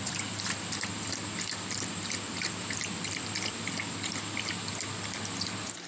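A puppy lapping milk from a steel bowl: faint, quick, irregular wet lapping clicks. Near the end, a couple of short high cries from a young animal.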